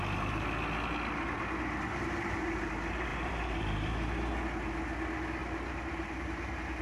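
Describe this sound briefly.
Dump truck engines running steadily while the tipper beds are raised to unload dirt.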